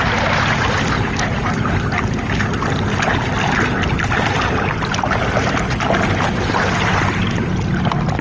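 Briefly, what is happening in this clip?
Shallow seawater splashing around the paws of wading Dandie Dinmont terriers: many small, sharp splashes over a steady wash of water.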